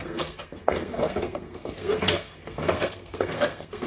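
Wooden spatula stirring and scraping thick, cooked-down fruit jam around a clay pot, in repeated strokes about two a second.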